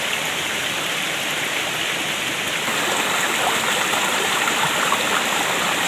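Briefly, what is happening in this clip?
Hot oil sizzling steadily in a pan as food fries, with a few sharp pops.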